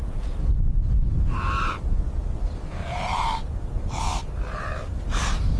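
Four or five short hooting animal calls, about a second apart, over a steady low rumble like wind.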